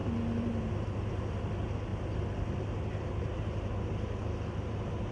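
Steady low rumble of outdoor background noise, with a short faint hum about half a second in.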